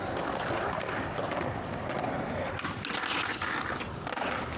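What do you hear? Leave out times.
Skateboard rolling on concrete, with sharp clacks and knocks of the board hitting the ground.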